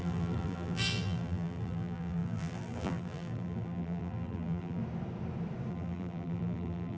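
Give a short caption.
Hydraulic elevator car in travel, with a steady low hum.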